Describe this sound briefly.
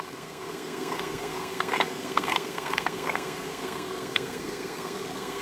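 1972 Bolens Husky 1256 snowblower gearbox, its bevel gears welded solid to the shafts, being turned over smoothly and quietly.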